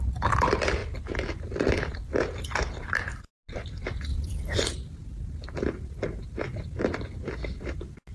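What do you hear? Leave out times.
Chewing on something hard and crunchy taken from a spoon.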